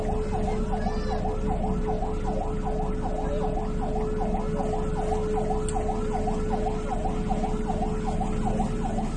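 Siren yelping: a fast, regular warble of about three sweeps a second that runs steadily over a constant hum.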